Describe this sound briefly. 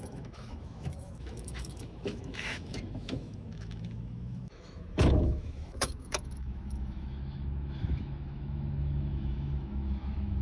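Car key clicking in the door lock and keys jangling, with the handle and door clicking.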